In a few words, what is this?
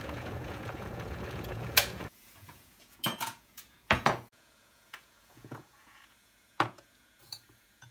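kettle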